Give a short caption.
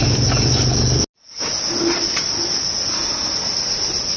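A steady high-pitched insect chorus, crickets or similar.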